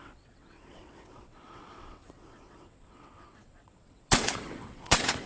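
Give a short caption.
A flock of geese calling close overhead.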